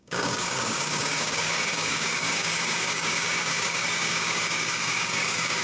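Oster Osterizer 14-speed countertop blender running, its motor spinning a jar of ice, blueberries, protein powder and water into a shake. The steady motor sound starts abruptly about a third of half a second in and holds an even pitch throughout.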